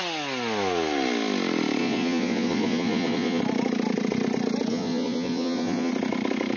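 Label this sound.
chainsaw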